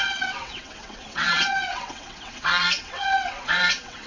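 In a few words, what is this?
poultry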